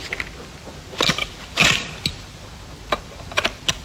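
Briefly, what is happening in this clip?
Scattered metal clicks and clacks of an ArmaLite AR-7 takedown rifle being assembled by hand, its parts fitted and locked together.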